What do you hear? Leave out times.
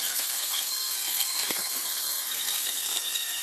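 Right-angle die grinder with a small sanding pad running at high speed against a bare pressed-steel toy truck panel, a steady high-pitched hiss and whine that stops and starts several times in short breaks.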